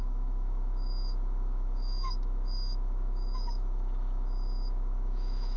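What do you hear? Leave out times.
Car moving slowly, heard through a dashcam microphone in the cabin as a loud steady low drone.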